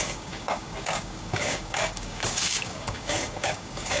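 A handheld Fast Fuse tape-gun adhesive applicator pressed and drawn along the edges of cardstock panels. It gives a string of short clicks and rasps, about two a second.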